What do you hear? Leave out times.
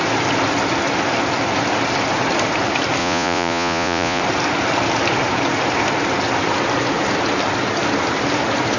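Rain falling onto standing water, a steady hiss of many drops splashing on the surface.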